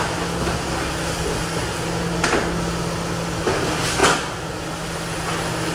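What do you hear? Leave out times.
Excavator engine running as it demolishes a house, with repeated cracks, knocks and heavy crashing rumbles of walls and debris breaking and falling.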